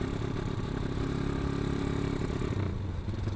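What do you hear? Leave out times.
Honda Tiger's single-cylinder four-stroke engine running through a CJDW aftermarket racing muffler while being ridden, at a steady pitch.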